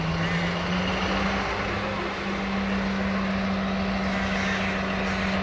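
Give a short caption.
Diesel-hydraulic shunting locomotive's engine working under load as it hauls a string of tank wagons.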